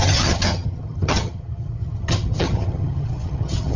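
An electric drill being set down and handled on a workbench: a short scraping rustle, then a few separate knocks and clunks.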